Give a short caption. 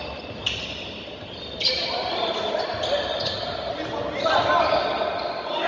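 A basketball bouncing on a hardwood gym floor during play, with players and coaches calling out, their voices echoing in a large sports hall.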